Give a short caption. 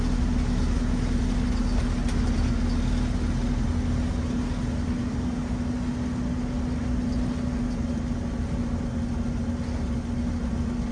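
Interior sound of a Scania N230UB OmniCity single-deck bus under way.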